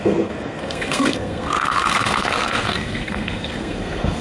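Lemon soft drink poured from a plastic bottle into a thin disposable plastic cup, the pour splashing loudest about one and a half to two and a half seconds in.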